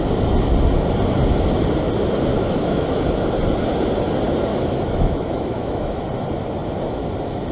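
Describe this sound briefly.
Sea surf washing and breaking over rocks, with wind buffeting the microphone.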